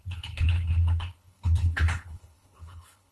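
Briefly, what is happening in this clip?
Typing on a computer keyboard.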